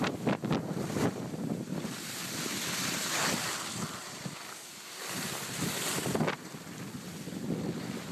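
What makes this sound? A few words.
wind noise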